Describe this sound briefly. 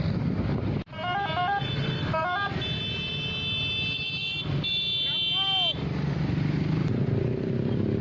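Motor scooters and cars of a convoy passing close by, their engines running.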